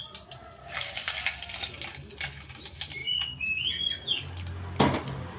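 Small birds chirping with short, repeated high calls throughout. A single clank about five seconds in as a metal wok is set down on the gas stove's grate, followed by a low hum.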